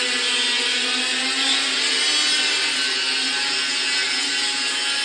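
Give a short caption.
Double-wire fully automatic chain link fence machine running: a steady motor whine over dense mechanical noise from the working mechanism.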